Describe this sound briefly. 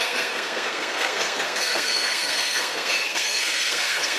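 Loaded hopper cars of a freight stone train rolling past: steady rumble of steel wheels on rail, with high squealing tones from the wheels coming and going.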